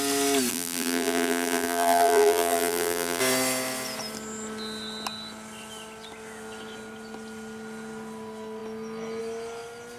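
Multiplex Mentor model plane's electric motor and propeller whining at full throttle on takeoff. It is loudest about one and a half to two and a half seconds in as the plane passes close, then drops to a fainter steady whine as it climbs away.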